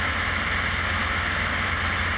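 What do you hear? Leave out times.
Propeller-driven aircraft in cruise flight, heard from on board: a steady engine-and-propeller drone with a low hum and a constant rush of airflow over the airframe.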